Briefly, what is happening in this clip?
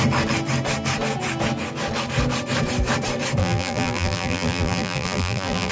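Sandpaper wrapped around a rod rubbing back and forth through the steel eye of an axe head, sanding the inside of the eye in fast, even strokes.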